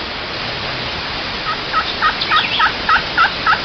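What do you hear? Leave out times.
Wild turkey yelping.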